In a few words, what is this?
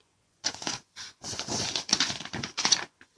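paper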